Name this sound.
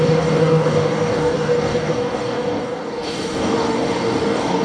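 tram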